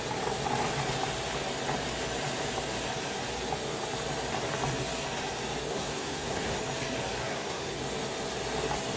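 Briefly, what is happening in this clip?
Shark vacuum running through its crevice tool: a steady rushing hiss with a constant thin whine, broken by small scattered crackles as sequins and glitter pieces are sucked up the nozzle.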